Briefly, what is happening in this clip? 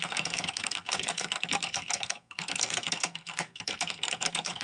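Fast typing on a Deck Legend mechanical keyboard.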